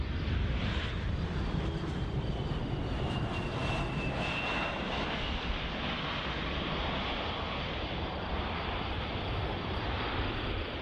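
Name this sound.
jet engine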